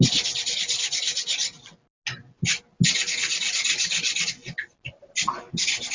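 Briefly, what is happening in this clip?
Purple Sharpie felt-tip marker scribbling fast on paper, coloring in shapes with quick back-and-forth strokes.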